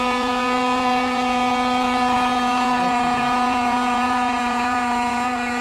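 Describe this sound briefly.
Electric motorcycle disc horn sounding continuously while submerged in a tank of water, one steady blaring tone.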